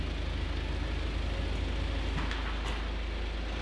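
Steady low mechanical rumble, with a couple of faint clicks a little past the middle.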